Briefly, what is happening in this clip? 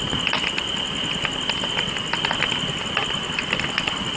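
Wood fire crackling.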